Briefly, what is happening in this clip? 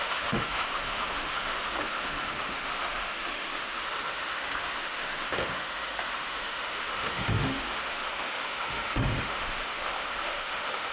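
Hot oil sizzling steadily as fish deep-fry in a pot, with a few sharp knocks of a kitchen knife on a wooden cutting board.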